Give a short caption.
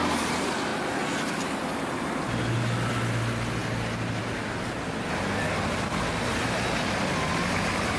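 Busy city street traffic: Routemaster double-deck buses, a van and cars running and passing, with a steady rush of tyres and engines and a low diesel engine hum that swells and fades as buses idle and pull past.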